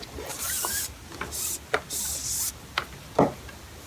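Cord being drawn through the woven strands of a knot on a mandrel: three short rubbing hisses, then a few light clicks, the loudest about three and a half seconds in.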